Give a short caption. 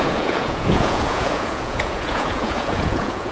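Wind buffeting the microphone over the wash of sea waves, rising and falling in gusts.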